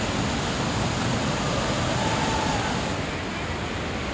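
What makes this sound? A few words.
river rapid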